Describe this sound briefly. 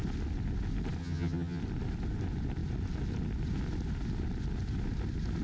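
Steady low rumble of wind and road noise picked up by a GoPro mounted outside a moving car.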